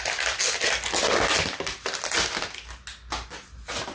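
Foil booster-pack wrapper crinkling and tearing as a trading-card pack is opened by hand: a dense run of crinkles for about three seconds, then a few lighter ones.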